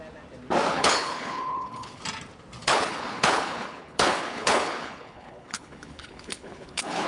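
Backup pistol firing about seven shots, mostly in quick pairs, each report with a long echoing tail. Steel targets clang on hits, and a clear ring lingers briefly after the second shot.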